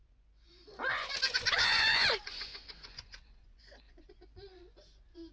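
A toddler squeals with laughter, loud and high, for about a second and a half starting about half a second in, then giggles in short breathy bursts.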